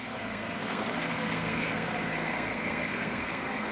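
Steady background noise like distant engines or road traffic, with a single sharp click at the very start.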